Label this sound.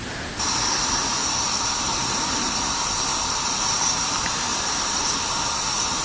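phone speaker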